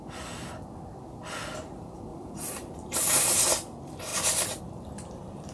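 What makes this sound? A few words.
slurping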